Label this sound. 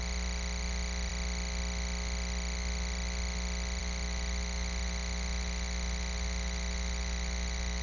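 mains hum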